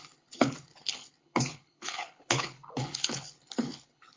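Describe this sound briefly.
Thick, coarse-ground idli batter being stirred and folded with a spoon in a plastic bowl.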